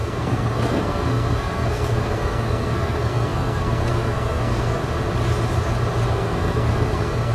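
Steady room noise: a low hum under an even hiss, with a few faint ticks.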